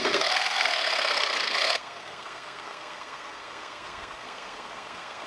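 Electric reciprocating saw cutting through the remaining bolts that hold the keel timber to the hull, running hard with a shifting whine, then stopping abruptly about one and a half seconds in. A steady, even hiss follows.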